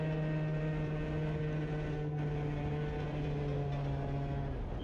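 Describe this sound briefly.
Honda Dio 50 cc two-stroke scooter engine running under way, its pitch easing down slowly.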